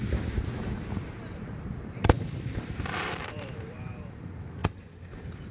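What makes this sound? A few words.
fireworks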